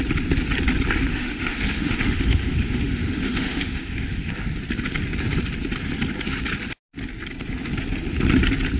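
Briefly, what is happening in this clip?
Lapierre mountain bike ridden along a dirt forest singletrack, heard from a camera on the bike: steady tyre and trail noise with chain and frame rattle and a low wind rumble.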